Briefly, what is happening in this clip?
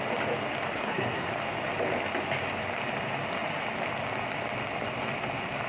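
Onion and tomato masala sizzling and bubbling steadily in a non-stick pan, just loosened with a little water.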